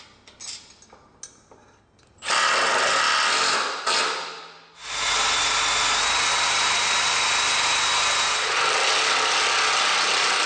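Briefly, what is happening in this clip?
Power drill boring holes through the steel shock perch of a rear axle housing, in three long runs with pauses between them.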